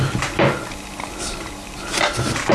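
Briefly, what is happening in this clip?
Handling sounds from a Blu-ray case in a cardboard slipcover being turned over on a wooden table: a handful of scattered taps and clicks.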